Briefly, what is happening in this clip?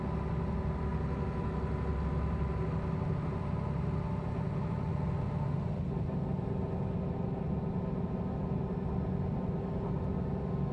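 Mercedes-Benz O 405 G articulated bus's straight-six diesel engine idling steadily while the bus stands.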